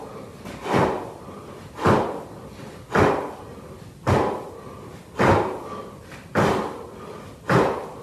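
Feet in sneakers landing on the floor during repeated jump squats: a thud about once a second in a steady rhythm.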